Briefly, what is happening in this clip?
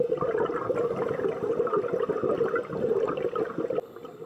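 Scuba diver breathing through a regulator, heard underwater through the camera housing.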